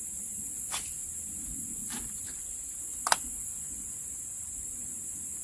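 Steady high-pitched insect chorus, with a few sharp clicks or knocks, the loudest about three seconds in.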